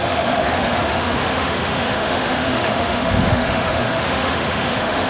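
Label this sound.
vehicle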